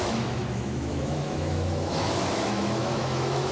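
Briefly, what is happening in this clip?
Monster truck engines revving loudly.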